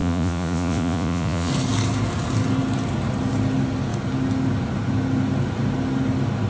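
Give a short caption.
Steaks and mushrooms sizzling on a griddle pan over a gas hob, with a steady low hum underneath. A few short metallic clinks of utensils or pans come through.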